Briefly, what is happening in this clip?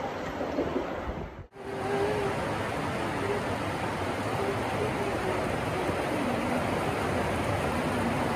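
Heavy rain falling steadily, with water pouring off the edge of a sheet-metal roof.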